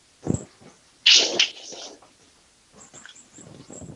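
Chalk writing on a blackboard: a faint tap, then a short scratching stroke about a second in that ends in a sharp tap. Near silence otherwise.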